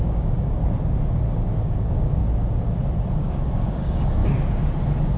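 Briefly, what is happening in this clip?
Scania P410 truck's engine and road noise heard from the driver's cab while driving, a steady low rumble.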